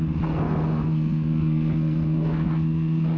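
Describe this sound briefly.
Motorcycle riding at speed, a dense rush of wind and road noise over a steady engine drone.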